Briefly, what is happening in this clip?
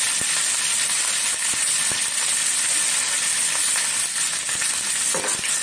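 Mustard seeds, cumin, garlic and curry leaves sizzling in hot oil in a frying pan: a tadka (tempering) being made.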